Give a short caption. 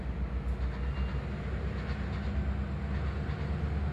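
EMD diesel switching locomotive running.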